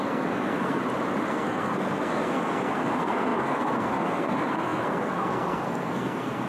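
Steady rushing noise of city traffic, with no single vehicle standing out, slowly getting quieter.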